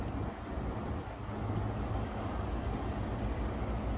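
Steady low rumble of running machinery, holding level without change.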